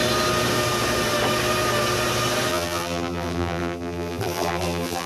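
A steady mechanical hum, with a couple of faint clicks from hands working at wiring connectors in an engine bay.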